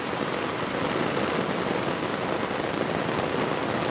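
Heavy rain pouring steadily onto flooded ground and standing water, an even, unbroken wash of sound.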